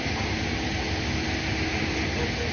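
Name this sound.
wind noise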